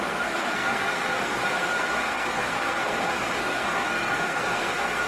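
Belt grinder running free with no work against the belt: a steady whir of motor and belt with a constant high whine.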